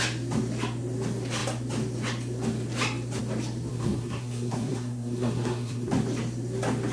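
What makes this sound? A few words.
treadmill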